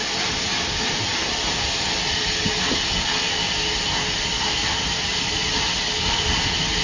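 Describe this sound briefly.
Battle of Britain class steam locomotive 34067 Tangmere pulling away with its train: a steady hiss of steam over the rumble of the train.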